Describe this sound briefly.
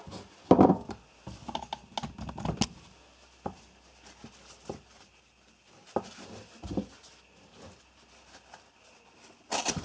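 Handling noise on a wooden tabletop: scattered knocks, clicks and thuds with rustling as a roll of nylon seatbelt webbing is unrolled and a knife is laid down.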